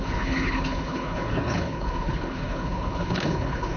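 Steady hum of a body-shop workshop with faint steady tones. Two knocks cut through it, a light one a little before halfway and a louder one near the end.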